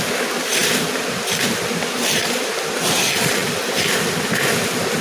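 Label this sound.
leaf sweeping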